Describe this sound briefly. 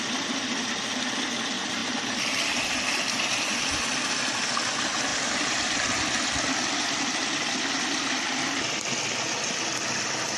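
Steady rush of stream water spilling and cascading over rock ledges into a pool.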